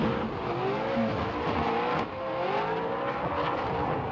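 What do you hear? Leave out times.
Two drift cars in a tandem run, their race engines revving up and down hard at high rpm over tire squeal.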